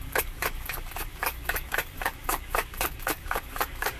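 A deck of tarot cards being shuffled by hand, the cards snapping against each other in a quick, even run of clicks, about five a second.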